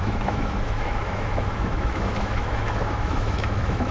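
Outboard motor running steadily at trolling speed, with water rushing past the hull and wind buffeting the microphone.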